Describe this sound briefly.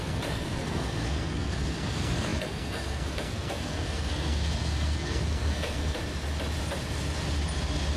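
Freight cars rolling past, a steady rumble of steel wheels on rail.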